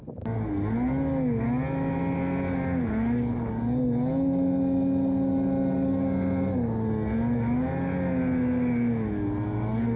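Steady whine of a camera drone's propellers in flight. The pitch holds level for a few seconds at a time, then glides up or down as the drone changes speed.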